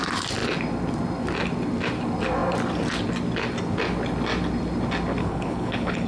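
Close-up eating: a bite into a mouthful of sushi bake on a cucumber slice crunches loudly at the start, followed by chewing with small scattered clicks and smacks.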